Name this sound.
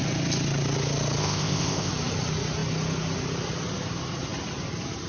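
vehicle engine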